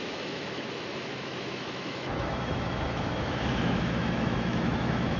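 Water rushing over rocks in a river, a steady hiss. About two seconds in it gives way to a 4x4 driving on tarmac: a steady engine hum with tyre noise.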